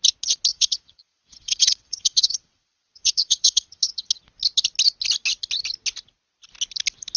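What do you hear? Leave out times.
A mouse nibbling and gnawing food.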